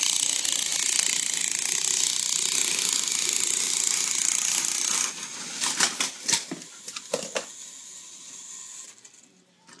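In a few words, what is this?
toy train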